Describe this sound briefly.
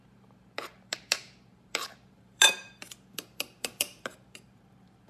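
Metal utensil clinking and tapping against a glass mixing bowl as butter cubes are stirred through flour, in irregular clusters of sharp clicks.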